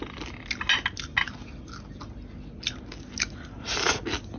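A person chewing food close to the microphone, with scattered short crunches and a longer crunching sound about four seconds in.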